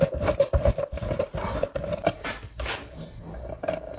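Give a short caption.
A block of mozzarella cheese grated on a box grater.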